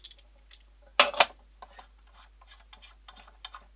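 Two sharp knocks close together about a second in, then a run of light clicks and taps as the parts of a microscope stand, its upright pole, base plate and a fitting, are handled and knocked together.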